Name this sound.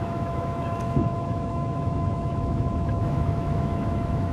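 background noise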